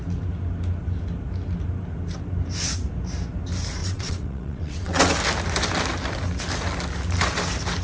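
Soft rustling and crinkling of a sheet of rice paper being smoothed by hand on glue-coated glass. It gets busier about five seconds in as the paper is peeled back up off the glass. A steady low hum runs underneath.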